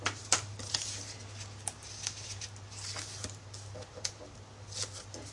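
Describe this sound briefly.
Patterned paper and double-sided tape being handled by hand: scattered light crackles and rustles as the tape's backing is picked off and the paper pressed down, over a steady low electrical hum.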